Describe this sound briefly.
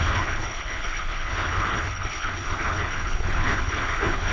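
Steady low wind rumble on a ride-along camera's microphone while a mountain bike rolls along a paved road, with a continuous rattling hiss of tyres and bike parts.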